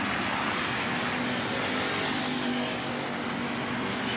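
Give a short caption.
A pack of dirt-track stock cars racing around the oval, several engines running hard at once.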